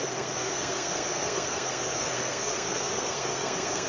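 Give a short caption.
Steady rushing of air-conditioning fans running, with a constant high-pitched whine on top.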